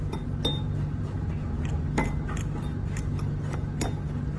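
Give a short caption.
A utensil clinking and tapping lightly and irregularly against a container as powdered coconut milk is mixed into warm water, over a steady low hum.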